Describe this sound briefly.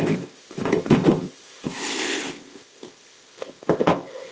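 Unboxing football boots by hand: a mesh drawstring bag and a cardboard shoebox rustle and rub, with irregular sharp knocks on a wooden tabletop.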